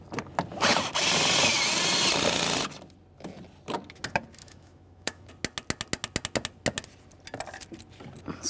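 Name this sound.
power tool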